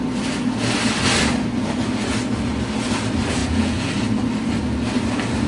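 Plastic packing wrap and the vinyl skin of an inflatable toy rustling and crinkling as the wrapping is pulled off and crumpled by hand, loudest about a second in, over a steady low hum.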